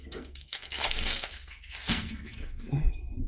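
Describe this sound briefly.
Small plastic bags of diamond painting resin drills crinkling and rustling in irregular bursts as they are handled and laid down.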